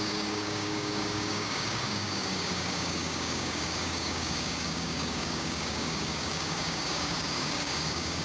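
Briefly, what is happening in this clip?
Twin Scania 12-litre six-cylinder diesel engines of a fast powerboat running steadily at speed, over a constant rush of wind and water.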